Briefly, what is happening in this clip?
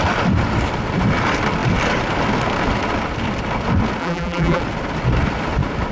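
Heavy rain falling on a car.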